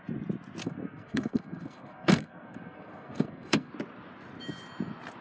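Handling noise around a car door: a string of clicks, knocks and rubbing, the loudest a sharp click about two seconds in. A few faint short high beeps come near the end.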